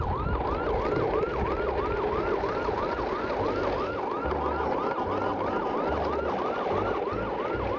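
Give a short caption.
Siren.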